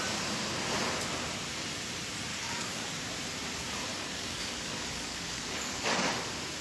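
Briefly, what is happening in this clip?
Steady hiss of running workshop machinery.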